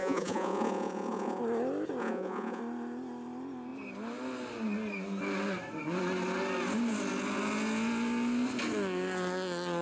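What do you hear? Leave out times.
Rally cars driven hard through a tight bend one after another, among them a BMW E30, a Citroën Saxo and a Mitsubishi Lancer Evolution. The engines rev up and down through gear changes, with tyre squeal.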